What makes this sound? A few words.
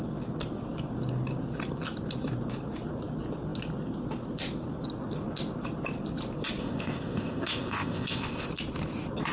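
chewing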